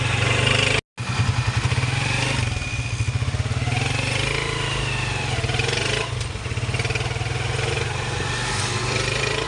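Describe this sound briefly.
Motorcycle-type engine running steadily with a low, even pulse, heard from aboard the moving vehicle.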